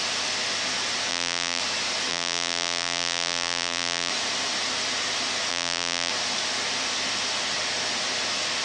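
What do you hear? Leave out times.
Band sawmill running, its vertical blade ripping lengthwise through a teak log as the carriage feeds it past: a steady, loud sawing noise.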